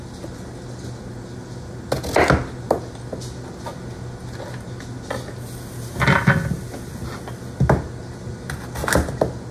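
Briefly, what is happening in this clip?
Chef's knife cutting a chayote and knocking down onto a plastic cutting board, about nine separate chops at uneven intervals.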